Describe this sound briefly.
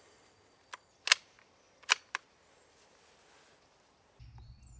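Moderated Walther RM8 PCP air rifle firing at squirrels.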